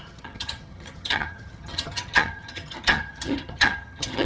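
Hydraulic engine hoist being hand-pumped to lift the front of the car: a metallic click and a short squeak on each pump stroke, repeating about once a second.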